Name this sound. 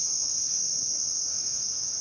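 insects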